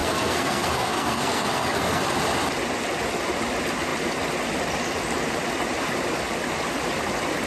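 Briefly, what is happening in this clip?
Soda Creek, a small forest creek, babbling steadily over rocks.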